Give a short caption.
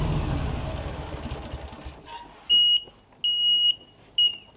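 John Deere zero-turn mower engine running while being brought up to temperature on an epoxy-patched radiator.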